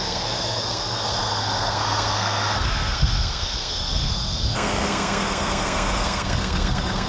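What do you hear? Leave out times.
Steady outdoor location sound under news footage: an even hiss and low hum with faint, indistinct voices.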